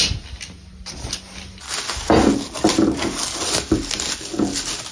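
Household handling sounds: a short swish at the start, then a sharp thump about two seconds in and a run of softer knocks and crinkles as a ceramic bowl wrapped in plastic film is handled on a desk.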